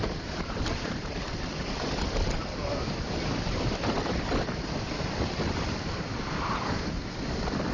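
Wind rushing over the microphone of a bicycle-borne camera coasting fast down a steep grade: a steady, loud rush of noise.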